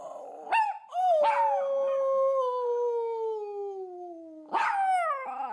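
A Chihuahua mix howling: a sharp rising cry about half a second in, then a long howl sliding slowly down in pitch, and a second howl just before four and a half seconds in. A lower, wavering human howl joins near the end, the owner howling along with the dog.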